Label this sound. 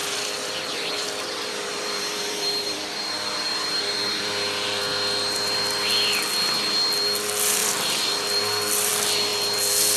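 vacuum cleaner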